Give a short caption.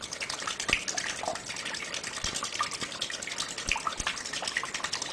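A stream of running water pouring and splashing steadily onto the spinning plastic blades of a small homemade hydroelectric turbine wheel, a continuous hiss with many small splashes and drips through it.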